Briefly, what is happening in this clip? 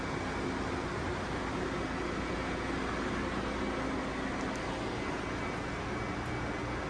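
Steady low rumble and noise inside a MARTA rail car.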